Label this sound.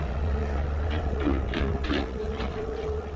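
diesel engine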